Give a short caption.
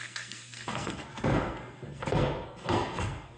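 Aerosol spray can hissing in two long bursts into a pickup's door latch.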